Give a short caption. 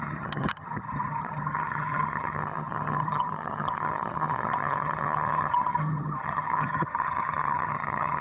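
Muffled underwater water noise picked up by a camera in its waterproof housing: a steady wash with gurgling and sloshing.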